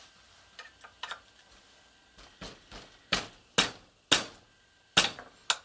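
A series of sharp taps on a small pin punch, driving the retaining pin out of the side of a Stirling 14P .22 rifle bolt. Two light taps are followed, from about two and a half seconds in, by about seven harder taps at uneven intervals.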